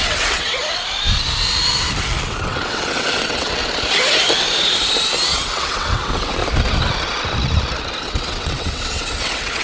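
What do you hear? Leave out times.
Whine from the electric motors of radio-controlled cars, a drift car and a monster truck, sweeping up and down in pitch again and again as they are throttled on and off.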